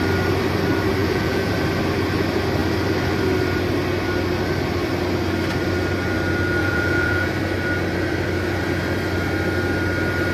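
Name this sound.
diesel engine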